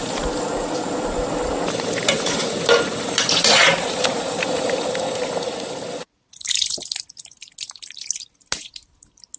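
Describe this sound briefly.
Water poured into a cast-iron pot.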